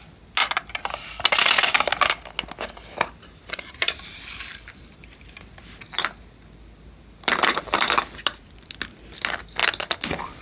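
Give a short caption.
Hands handling plastic containers and slime over a glass tray: scattered sharp clicks and taps with quiet gaps, and three longer rattling, rustling stretches as foam beads are poured into white slime.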